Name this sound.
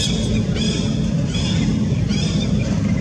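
monkey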